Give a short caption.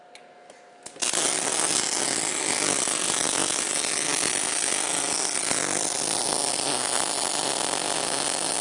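MIG welding arc run along a plate by a motorized travel carriage with the torch at a drag angle: after a few faint clicks.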